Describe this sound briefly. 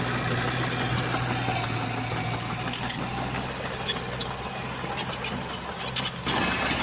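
Diesel engine of heavy earthmoving machinery (bulldozer or dump truck) running.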